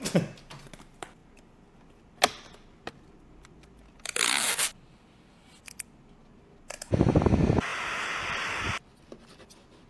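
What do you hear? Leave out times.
Scattered clicks and taps and short bursts of rustling and tearing from hands working on car badges.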